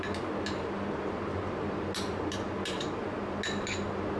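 Light, sharp clinks and taps of utensils on a glass bowl and a stainless-steel blender jug as soaked tamarind pulp is scraped into the jug, a few at a time with short gaps.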